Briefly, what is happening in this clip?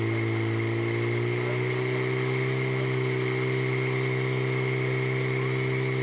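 Portable fire pump's engine running hard at high revs, forcing water out through the attack hoses.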